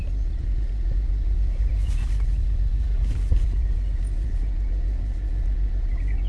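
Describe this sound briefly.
Steady low rumble of a Hyundai Veracruz SUV's engine and road noise, heard inside the cabin while driving.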